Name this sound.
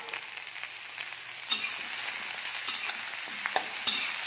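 stir-frying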